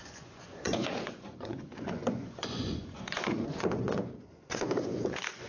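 Hammer and pry bar working the plywood lid of a wooden shipping crate loose: a series of wooden knocks and scraping, creaking wood, with sharp knocks about half a second in and again about four and a half seconds in.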